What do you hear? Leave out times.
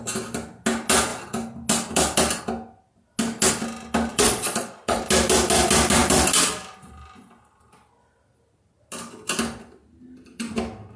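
Metal-on-metal tapping as the locknut of a Romex cable connector on a steel breaker panel box is driven tight with a screwdriver.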